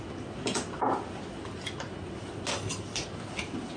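Playing cards being laid out on a table: a few light taps and flicks, the loudest about a second in.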